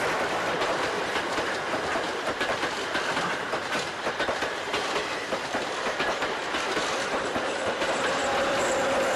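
Vintage passenger coaches rolling past close by, their wheels clicking over the rail joints in a steady clickety-clack. The electric locomotive at the tail of the train goes by last, with a faint steady whine near the end.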